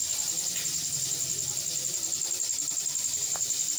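A cricket chirping: a high-pitched pulsing trill, about ten pulses a second, without a break.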